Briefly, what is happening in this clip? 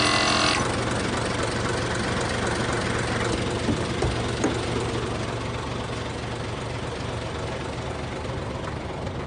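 Hino heavy truck's diesel engine idling steadily, a low, even hum.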